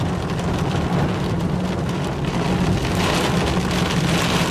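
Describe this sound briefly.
Heavy rain beating on a moving car's windshield and body, heard from inside the car.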